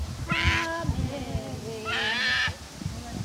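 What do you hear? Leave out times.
Two short, high, whining vocal sounds from a young child.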